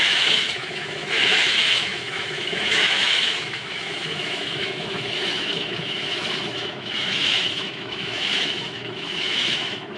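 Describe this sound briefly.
A pile of over-wetted pyrotechnic stars sliding against the inside of a turning polished stainless steel roller drum.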